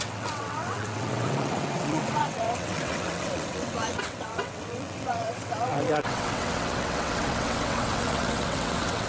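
Classic car engines running at low speed as cars pull out of a lot, with people talking in the background. The sound changes abruptly about six seconds in, to a steadier low engine hum.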